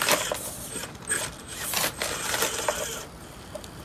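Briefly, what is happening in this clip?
Axial SCX24 micro crawler's small brushed electric motor and geared drivetrain whining in short bursts, the pitch rising and falling as it crawls over foam. Scattered clicks and knocks come through.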